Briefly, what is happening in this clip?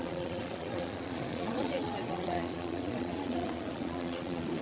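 Street traffic, mostly motorbikes, running steadily past with a murmur of voices from people nearby.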